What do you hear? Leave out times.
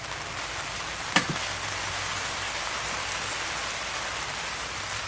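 Wet salad being mixed in a wooden mortar with a pestle and metal spoon: sloshing, stirring noises with sharp clicks of wood and metal against the mortar.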